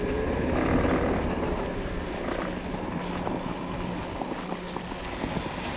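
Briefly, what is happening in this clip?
Electric off-road motorbike's motor whining as it is ridden, its pitch rising and falling several times with speed, over a steady low rumble from the rough trail.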